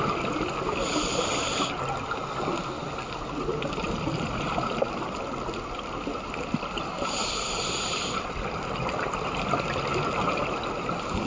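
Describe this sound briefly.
Underwater sound of a scuba diver breathing through a regulator.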